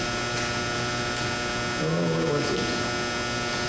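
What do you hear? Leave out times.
Steady electrical mains hum, a buzz with many overtones.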